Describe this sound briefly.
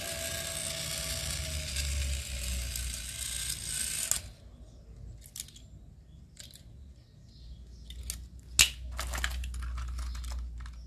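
Plastic motor-and-gear unit of a battery-powered walking toy horse being handled and fitted into its shell.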